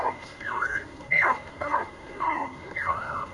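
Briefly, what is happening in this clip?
A litter of young Doberman puppies whining.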